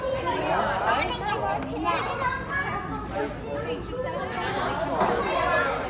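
Many voices of children and adults chattering at once, overlapping so that no single voice stands out.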